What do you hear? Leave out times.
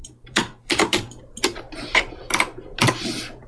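Computer keyboard being typed on: irregular key taps, a few of them louder strikes.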